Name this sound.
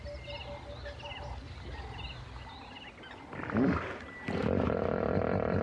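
hippo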